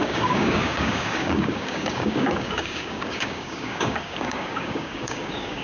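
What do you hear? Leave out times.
Outdoor forest ambience with scattered short bird chirps and calls throughout, broken by a few sharp clicks.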